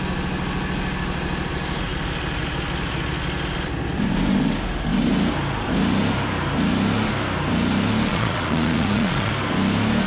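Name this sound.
engine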